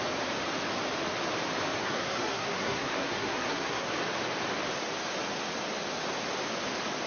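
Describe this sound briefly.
Fast glacial river rushing over boulders through a narrow rock gorge: a steady, loud rush of whitewater, its hiss changing slightly in brightness several times.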